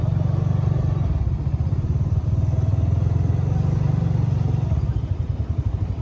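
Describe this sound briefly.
Small motorcycle engine running steadily under way.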